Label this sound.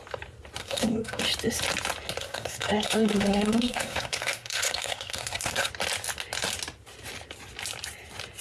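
piping bag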